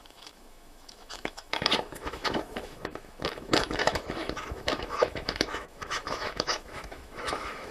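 Hands fitting plastic parts of an overhead phone-mount arm together: irregular clicks and knocks with some rustling.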